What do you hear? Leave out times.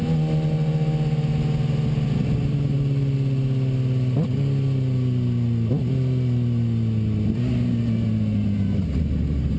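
Sport motorcycle engine heard from on board, its pitch falling steadily as the bike slows.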